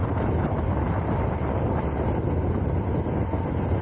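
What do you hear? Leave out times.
Wind noise buffeting the microphone on a moving motorcycle at road speed, with the engine's low, steady running underneath. The sound stays even throughout, with no gear changes or revving standing out.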